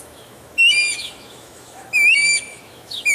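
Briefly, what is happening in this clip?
Guira cuckoo (anu-branco) calling: a series of loud, arched whistled notes.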